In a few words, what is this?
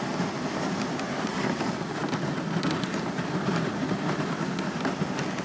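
sled runners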